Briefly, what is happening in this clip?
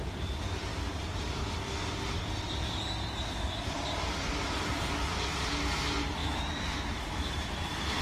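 Freight train of covered hopper cars rolling slowly past: a steady rumble of steel wheels on rail with high-pitched wheel squeal coming and going.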